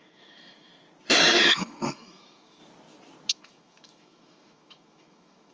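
A loud cough, quickly followed by a shorter, quieter one; a single sharp click comes a little later.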